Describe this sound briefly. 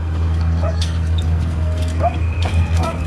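Hooves of a team of ponies clip-clopping and a marathon carriage rattling as it drives through the obstacle, with a few sharp knocks, over a steady low hum.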